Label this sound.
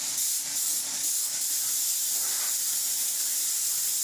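spray gun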